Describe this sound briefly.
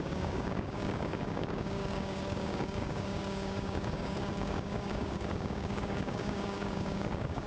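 Quadcopter drone's motors and propellers whining steadily, heard through its own onboard camera, with wind rushing on the microphone.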